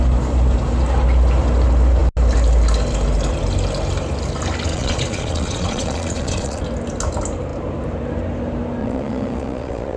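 Water poured from a large plastic water jug into a saucepan of thick tomato sauce, a steady splashing stream. The sound drops out briefly about two seconds in.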